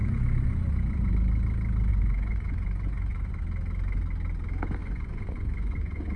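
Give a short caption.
Engine of a solid-axle Toyota LN65 Hilux, a diesel, running at low revs as it crawls over rock ledges, the rumble swelling and easing with the throttle.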